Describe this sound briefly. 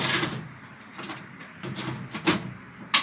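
Kitchen handling noises.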